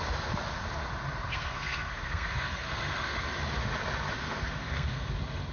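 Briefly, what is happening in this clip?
Wind buffeting the microphone over a steady rushing of floodwater running across a flooded street.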